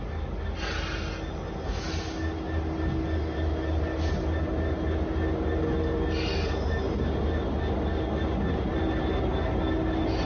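Diesel locomotive running with a steady, slowly building engine drone and low rumble. Several short hissing bursts break in over it.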